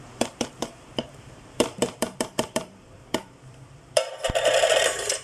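A metal spoon clicking sharply against the bowl and packaging, about a dozen times in quick irregular taps, while ingredients go into the fruit salad. Near the end comes about a second of rustling, scraping noise from handling the package or stirring the mix.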